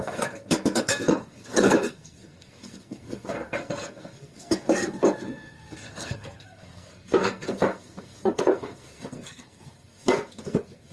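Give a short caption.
Hollow clay bricks clinking and knocking against one another as they are set down one by one and laid edge to edge on a floor, in irregular sharp clacks.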